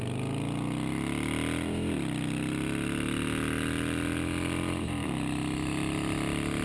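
Harley-Davidson V-twin motorcycle engine accelerating hard, its pitch climbing, dropping at an upshift about two seconds in and again about five seconds in, then climbing once more.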